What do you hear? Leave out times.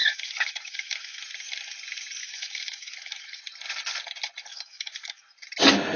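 Wooden spatula stirring and scraping semolina roasting in ghee in a nonstick frying pan: a faint soft scraping with light ticks.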